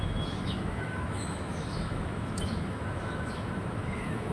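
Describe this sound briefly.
Sparrows chirping faintly and sporadically over a steady low background rumble.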